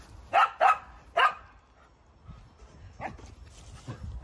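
Dog barking: three loud, sharp barks in the first second and a half, then two fainter barks later.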